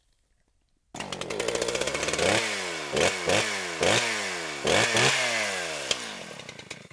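Small petrol engine revving in a series of quick throttle blips, the pitch falling after each one. It starts about half a second in and cuts off abruptly near the end.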